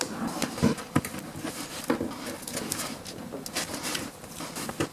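Fingers peeling the protective backing film off strips of double-sided tape on a MacBook's replacement LCD glass panel, with light handling of the glass. The sound is faint: scattered small clicks and crinkles at an irregular pace.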